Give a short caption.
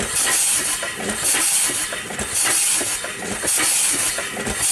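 1880 Payne & Son horizontal steam engine running on steam, chuffing its exhaust in an even rhythm of hissing puffs. Under the puffs is a steady steam hiss from the piston-rod packing gland, which is leaking badly.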